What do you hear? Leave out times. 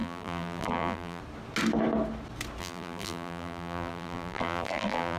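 Dishes and cutlery being handled on a wooden table: a ceramic mug, a plate and metal cutlery clinking and knocking in a string of irregular sharp knocks, some with a short ring.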